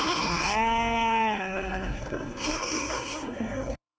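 A sheep bleating in one long, steady call lasting about a second and a half, with people's voices around it.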